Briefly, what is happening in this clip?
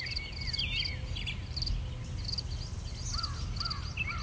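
Birds chirping with many short, quick falling notes over a steady, fast-pulsing insect chorus, with a low steady rumble underneath.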